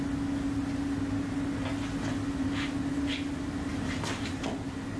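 Steady low background hum with a constant drone, with a few faint, short scratchy sounds between about two and five seconds in.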